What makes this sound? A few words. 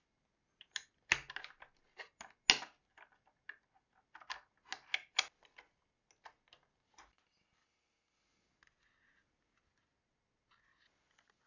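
plastic parts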